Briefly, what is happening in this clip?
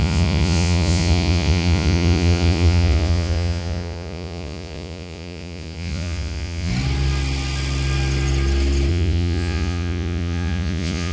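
An engine running steadily with a low, even pulse.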